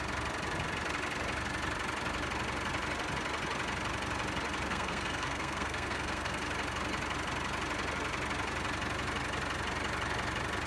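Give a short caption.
Tractor engine idling steadily, a constant mechanical drone.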